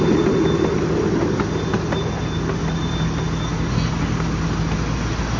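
Miniature railway train running: a steady low rumble of small wheels on the rails, with a few faint clicks.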